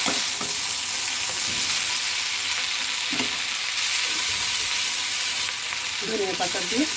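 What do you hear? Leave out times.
Flat beans (shim) frying in a small karai with a steady sizzle, stirred with a metal spatula that clicks and scrapes against the pan now and then.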